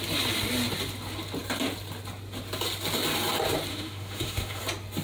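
Wrapping paper and a cardboard gift box rustling and crinkling as a present is unwrapped and handled, with a few light knocks, the sharpest about one and three seconds in.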